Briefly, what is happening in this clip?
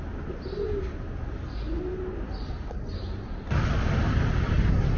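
Pigeons cooing in short low calls, with faint high bird chirps, over a steady city hum.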